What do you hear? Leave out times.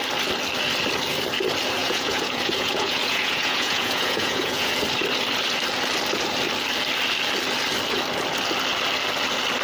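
Eggplant frying with a chili, shallot and garlic paste in a nonstick pan, sizzling steadily, with a wooden spatula stirring and now and then tapping against the pan.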